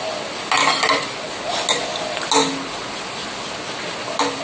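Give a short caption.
Metal spoon and fork clinking and scraping against a ceramic plate.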